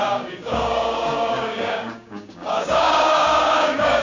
Parque Eduardo VII, Lisboa, Portugal - Portuguese National Anthem sung by military and civilians
Parque Eduardo VII, Lisbon's Park near downtown.
The Portuguese National Anthem sung by students from the military school, while on formation and the bystanders who were watching.
Recorded with Zoom H6n using the XY capsule with wind foam protection.